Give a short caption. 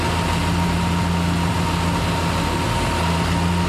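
Triumph TR6's straight-six engine idling steadily while its twin Zenith-Stromberg carburettors are balanced, an airflow meter held over each carb intake in turn. A steady high tone runs over the engine note.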